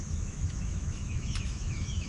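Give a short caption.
Outdoor ambience of small birds chirping repeatedly over a steady high-pitched drone, with a low rumble like wind on the microphone and a few sharp clicks.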